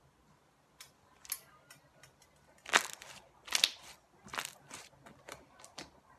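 Sticky slime mixed with floof being squeezed and pulled apart by hand, giving a handful of irregular sharp pops and crackles, the loudest about three seconds in.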